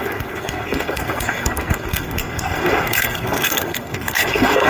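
A heavy knife clicking and scraping against Sydney rock oyster shell as another oyster is pried open, with several sharp clicks in the second half.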